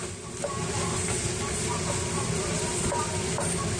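Bean sprouts, carrot and onion sizzling in a frying pan while a wooden spatula stirs them, knocking sharply against the pan a few times.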